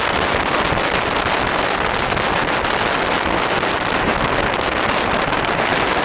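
Ivatt steam locomotive running along the line, heard from its cab, under a steady loud rush of wind buffeting the microphone.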